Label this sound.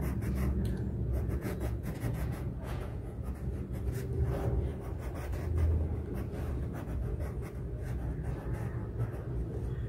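pencil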